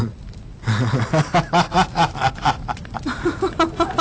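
People's voices in quick, rhythmic syllables, starting about half a second in.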